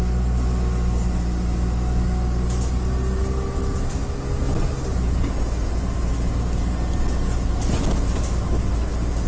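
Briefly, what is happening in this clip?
Single-deck Stagecoach bus, fleet number 34459, with its diesel engine idling.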